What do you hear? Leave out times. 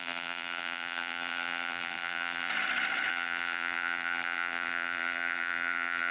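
Wood lathe running while a 3/8-inch bowl gouge cuts the inside of a spinning bowl.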